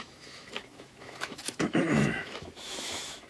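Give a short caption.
Close-up eating sounds: chewing and mouth noises, with small clicks of plastic forks picking through food in takeout containers.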